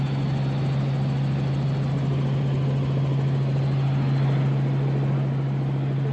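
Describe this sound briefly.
Light helicopter in cruise flight heard from inside the cabin: a loud, steady drone of engine and rotors with a deep hum.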